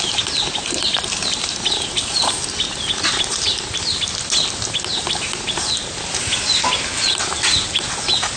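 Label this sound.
animal calls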